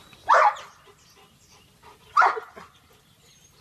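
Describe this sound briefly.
A dog barking in single barks.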